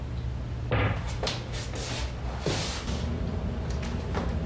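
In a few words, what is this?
pool cue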